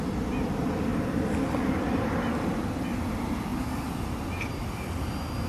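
Steady hum of a hovering tricopter's three brushless motors and propellers, holding an even pitch over a low rumble.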